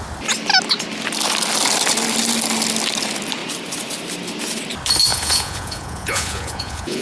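Footsteps crunching through dry fallen leaves. A bird chirps about half a second in, a short sharp metallic clatter comes just after four and a half seconds in, and a dove-like cooing call begins near the end.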